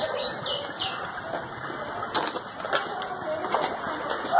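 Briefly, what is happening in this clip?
Indistinct voices of people talking.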